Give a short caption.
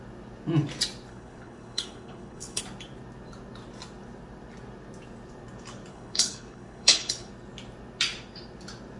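Blue crab claws and shell being cracked open: irregular sharp cracks and clicks, sometimes two or three close together, with short pauses between.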